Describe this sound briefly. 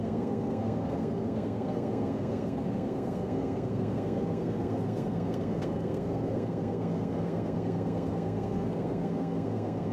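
Steady cabin drone of a Bombardier CRJ900ER climbing after take-off: its rear-mounted General Electric CF34 turbofans and the rush of air, heard from a window seat, even and unchanging, with a few steady hums running through it.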